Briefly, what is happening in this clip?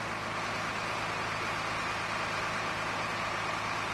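Fire engine's diesel engine running at a steady idle, an even, unchanging hum.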